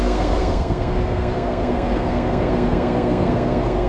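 Wengernalpbahn electric rack-railway train running, a steady rumble and hum heard from on board.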